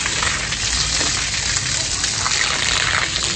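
Water jetting from a garden hose and splashing steadily onto a concrete roof floor as it is washed down.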